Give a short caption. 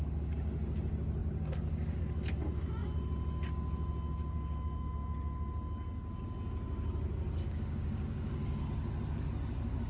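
Old GM plow truck's V8 engine idling loudly, with a thin high whine that comes and goes over the rumble. This is the terrible noise the owner can't place and later puts down to the alternator screaming.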